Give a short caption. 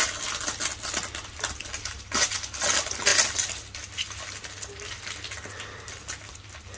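Four-week-old kooikerhondje puppies scrabbling and rustling about on a play mat among crinkly toys.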